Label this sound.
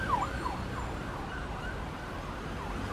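siren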